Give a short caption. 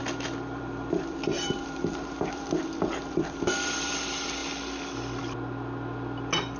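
Tteokbokki cooking in a pot on an electric cooktop: rice cakes, seasoning powder and liquid sauce go into the heating water over a steady hum. There is a run of clatter, a short pouring hiss and one sharp click.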